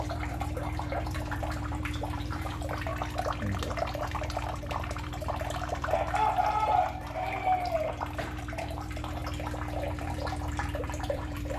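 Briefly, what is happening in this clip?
Water running and splashing in a shallow tiled fry tank, like a tap flowing, over a steady low hum.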